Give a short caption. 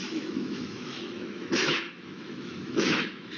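Industrial wing loader running on a kaiser-roll bake line.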